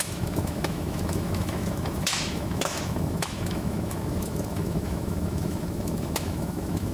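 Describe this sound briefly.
Wood fire burning in a fireplace.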